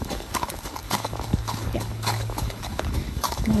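A horse's hooves striking a gravel road in an uneven clip-clop, heard close up from the saddle.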